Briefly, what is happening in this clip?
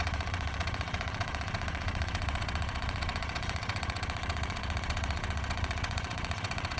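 A motor running steadily nearby: a low, even hum with a fast, regular rattle.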